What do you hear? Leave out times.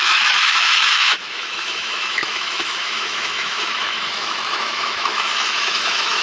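Nutribullet Pro 900-watt personal blender running, its blades blending grapes, blueberries and bananas into a thick smoothie-bowl mix.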